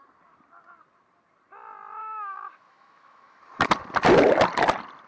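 A man's drawn-out yell lasting about a second, then a loud splash and churning water as he plunges into a swimming pool with the camera, several sharp hits of water on the microphone.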